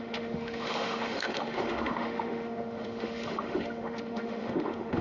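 Steady low hum aboard a stopped fishing boat, with faint water sloshing against the hull. There is a light click about a second in and a single sharp knock about four and a half seconds in.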